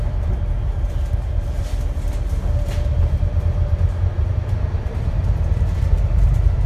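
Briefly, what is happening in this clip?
Scania N250UD double-decker bus's five-cylinder diesel engine and ZF Ecolife automatic gearbox, heard from inside on the upper deck, driven hard as the bus accelerates.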